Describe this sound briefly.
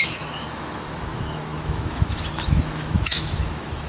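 Wild songbirds singing and chirping.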